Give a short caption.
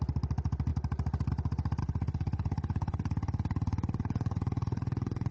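Royal Enfield Bullet's single-cylinder engine running under the rider, an even, rapid beat.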